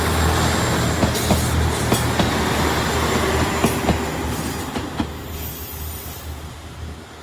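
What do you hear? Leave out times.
JR Shikoku 2000 series diesel train running past.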